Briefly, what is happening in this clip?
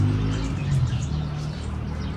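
Birds calling.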